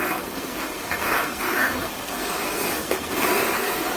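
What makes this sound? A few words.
pencil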